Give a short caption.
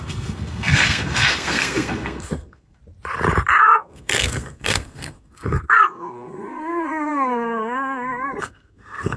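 A dog whining in long, wavering cries.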